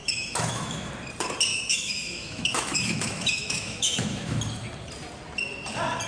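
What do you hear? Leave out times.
Badminton rally on a wooden gym floor: rackets sharply striking the shuttlecock again and again, court shoes squeaking on the floor, and footfalls.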